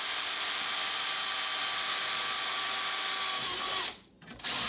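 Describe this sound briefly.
Porter-Cable cordless drill running steadily, drilling into a workpiece clamped in a bench vise.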